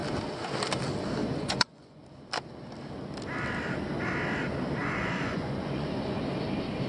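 A crow cawing three times in quick succession, each caw a harsh call about half a second long, over steady background noise. A sharp click sounds about two seconds in, before the caws.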